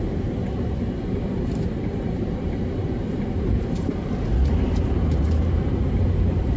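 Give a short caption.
Minivan engine and road noise heard from inside the cabin while driving.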